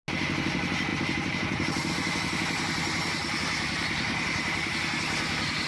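Large sawmill band saw running and cutting lengthwise through a log: a steady machine drone with a fast low pulsing, a steady high whine and the hiss of the blade in the wood.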